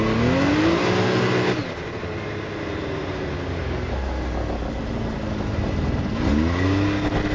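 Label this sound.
UTV engine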